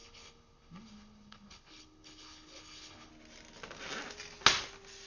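Hands rummaging in a styrofoam packing box, with rustling of plastic wrapping and foam. A sharp knock about four and a half seconds in is the loudest sound, and a lighter one follows.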